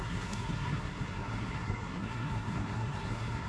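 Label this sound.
outboard motor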